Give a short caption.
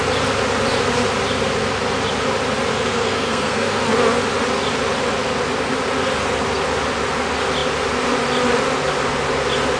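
Honey bees buzzing steadily around an open hive, the hum of a busy, active colony.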